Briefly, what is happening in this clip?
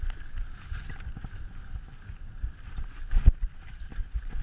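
Mountain bike descending a rough dirt trail, heard from an onboard camera: constant wind buffeting on the microphone with frequent knocks and rattles as the bike hits bumps.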